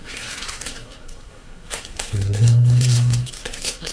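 Thin plastic film lid from a food tray crinkling faintly as it is handled, with small rustles and ticks. About two and a half seconds in, a low, steady hummed "mm" lasting about a second is the loudest sound.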